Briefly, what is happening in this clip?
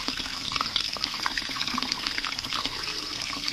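Shallow rocky creek trickling and splashing over stones.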